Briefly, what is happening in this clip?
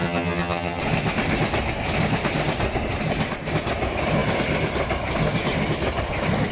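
Diesel-electric locomotive and stainless-steel passenger coaches passing close at speed on a curve: a loud steady rumble with the wheels clicking over rail joints and a faint high wheel squeal.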